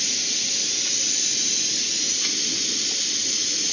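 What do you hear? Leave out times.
Jubilee Fittings pop-type safety valve on a model copper steam boiler blowing off steam in a steady hiss: the boiler has reached its blow-off pressure of just under 50 psi.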